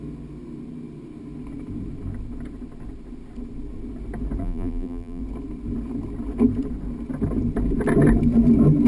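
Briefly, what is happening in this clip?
Subaru Forester's flat-four engine pulling under load up a steep gravel rut. Loose stones crunch and scrabble under the tyres as a wheel spins for grip.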